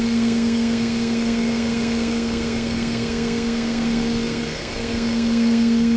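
Steady machinery hum: one low tone with an overtone above an even hiss. The hum drops out briefly about four and a half seconds in, then comes back.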